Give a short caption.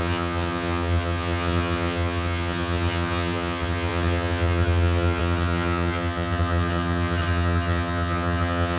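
40 hp outboard motor running steadily at cruising speed, driving a small fishing boat, with water rushing past the hull.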